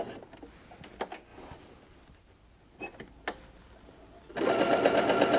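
A few faint clicks while the fabric is turned with the needle held down in a Pfaff Ambition sewing machine, then the machine starts stitching again about four and a half seconds in and runs steadily.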